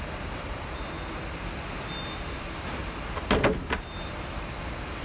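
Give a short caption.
Steady rumble and hum of factory machinery.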